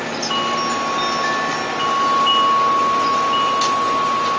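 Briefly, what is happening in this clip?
Wind chimes ringing.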